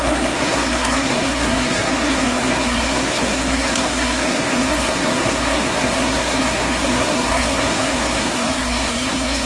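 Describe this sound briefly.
Large 21-by-80-inch engine lathe running at a steady speed: an even mechanical hum from the headstock gearing and motor, with a few light ticks.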